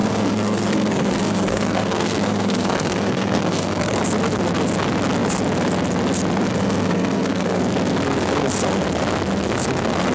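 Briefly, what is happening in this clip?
Harley-Davidson Heritage Softail's air-cooled V-twin engine running at road speed, with wind rushing over a handheld phone's microphone.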